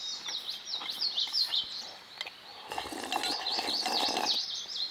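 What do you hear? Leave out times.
Ramen noodles and broth slurped from a metal bowl in about seven noisy slurps.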